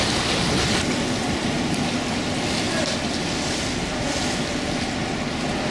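Steady rumble of a docking cruise ship, mixed with the hiss of water churning against the pier wall below.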